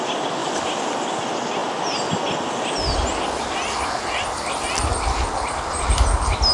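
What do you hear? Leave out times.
Small woodland songbirds giving short, high, thin calls, with rapid ticking notes.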